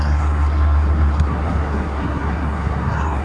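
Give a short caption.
A lunging horse's hoofbeats, faint and irregular, under a steady low rumble, with a couple of short bird chirps.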